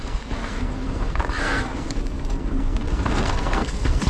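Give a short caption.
Electric mountain bike riding fast down a loose, dusty trail: wind rumbling on the microphone over the rush of tyres on dirt and gravel, with scattered knocks and rattles from the bike.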